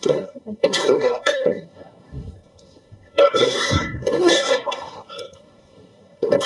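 Metal slotted spoon scraping and clanking against a metal cooking pot, in three bouts, with the pot ringing, while lentils are stirred and fried in spiced oil.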